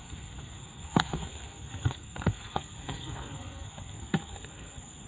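A steady high-pitched insect drone in the background, with a handful of short taps and rustles from hands handling food and a banana leaf; the sharpest taps come about a second in, around two to two and a half seconds in, and near the end.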